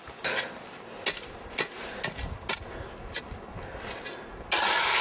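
A small shovel chopping and scooping hard snow to fill a pot for melting: five sharp knocks about half a second apart, then a loud scraping rush near the end.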